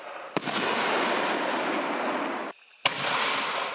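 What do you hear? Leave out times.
Consumer single-shot firework tubes going off.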